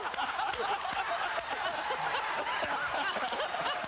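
Studio audience and guests laughing together, many voices at once, at a steady level.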